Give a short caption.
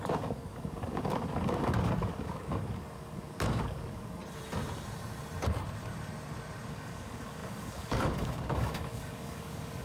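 Rear-loader garbage truck collecting trash.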